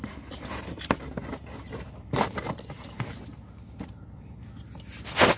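Small plastic clicks and scrapes as fingers handle a car's ambient temperature sensor and its plastic bracket and wiring connector, with a louder scrape near the end.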